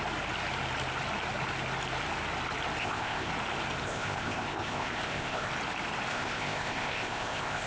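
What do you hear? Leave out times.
A small mountain brook flowing over rocks, giving a steady rushing, babbling sound.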